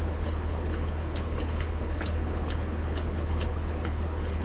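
Soft, wet mouth clicks of someone chewing a mouthful of chocolate cake with her mouth closed, about two small clicks a second. A brief hum of voice comes near the end.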